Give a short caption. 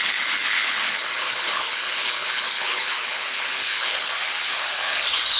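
Hammer drill boring into a tiled floor with a masonry bit.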